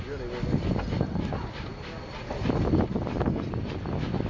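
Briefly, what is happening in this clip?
Narrow-gauge steam train rolling along the track, heard from aboard one of its coaches: a steady rumble with scattered clicks of wheels over the rails.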